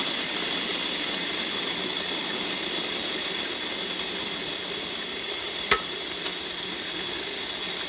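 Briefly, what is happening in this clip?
Water running steadily from a bathroom sink tap.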